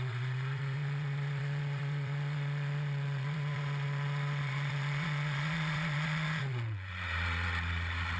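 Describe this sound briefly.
Nitro glow engine of a Big Stik 60 RC airplane in flight, heard onboard over wind rush.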